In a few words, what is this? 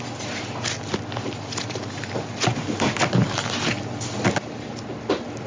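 slime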